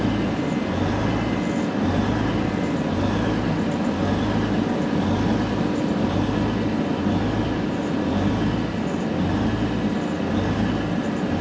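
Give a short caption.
Class 185 Siemens Desiro diesel multiple unit standing with its Cummins QSK19 diesel engines idling.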